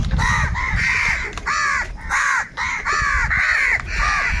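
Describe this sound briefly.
A flock of house crows cawing, many harsh calls overlapping one after another, over a low rumble.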